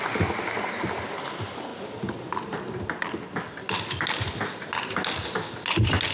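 Table tennis ball being hit back and forth: short, sharp clicks of the celluloid ball on bats and table. They are scattered at first, then come louder and more regularly in the second half, about two to three a second, like a rally.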